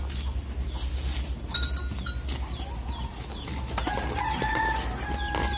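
A rooster crowing: one long drawn-out crow starting about four seconds in, with a few short chicken calls before it.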